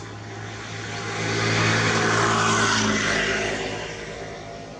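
A passing engine: a rushing engine noise with a low steady hum swells over about two seconds, peaks in the middle, and fades away, the way a vehicle or aircraft passing by does.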